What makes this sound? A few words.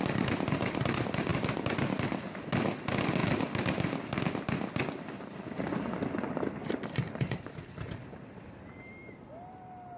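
fireworks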